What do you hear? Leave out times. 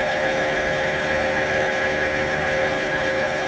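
Cabin drone of an Airbus A319's jet engines at climb thrust, heard from a seat beside the engine: a steady roar of air noise with several whining tones held at constant pitch, no change through the climb.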